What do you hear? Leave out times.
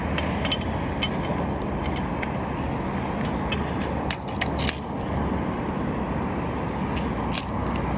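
Steady road traffic noise from passing cars, with scattered small metallic clicks and scrapes as the wiper motor and linkage are handled.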